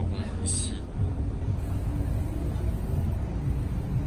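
Outdoor street noise: a steady low rumble, with a short hiss a little under a second in.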